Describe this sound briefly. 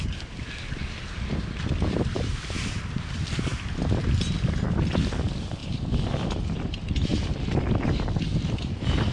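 Metal climbing gear (carabiners and cams on a harness rack) clinking and rattling as a climber moves up a granite crack.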